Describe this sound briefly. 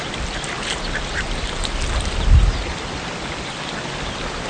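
White domestic ducks giving short, scattered quacks over a faint background.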